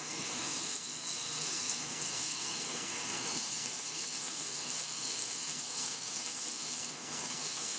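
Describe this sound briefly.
Gas brazing torch flame hissing steadily while it holds a steel hammer red-hot for brazing hardfacing cord onto its edges.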